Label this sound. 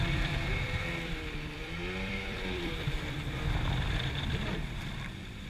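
jet ski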